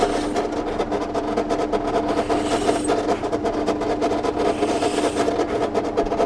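Bench pillar drill running steadily, its 5.5 mm bit drilling shallow locating-pin holes into a wooden board.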